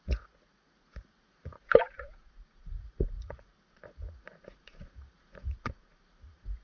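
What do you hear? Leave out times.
Muffled underwater sound from a submerged camera: scattered sharp clicks and knocks over a faint steady hiss.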